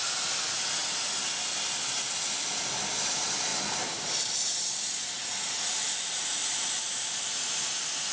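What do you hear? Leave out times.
Plasma torch of a portable CNC plasma cutting machine cutting metal plate.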